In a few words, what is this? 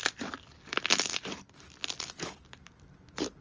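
slime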